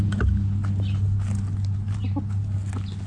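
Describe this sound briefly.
Backyard chickens clucking in short soft bursts as they scratch in loose dirt, with a few sharp taps of scratching and pecking.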